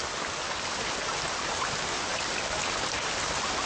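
Light rain falling: a faint, steady hiss with a few small drops ticking.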